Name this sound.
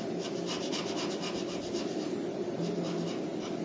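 pencil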